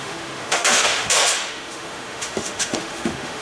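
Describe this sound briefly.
Tool and part handling.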